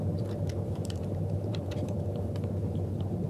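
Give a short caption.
Steady low room hum with scattered faint clicks and knocks from handling at a podium.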